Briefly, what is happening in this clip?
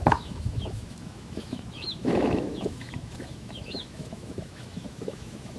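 Horse lapping and slurping water from a garden hose nozzle.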